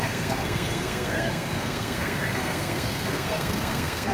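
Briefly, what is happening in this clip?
Steady road traffic noise.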